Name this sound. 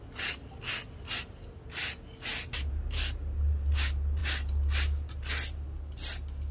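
sandpaper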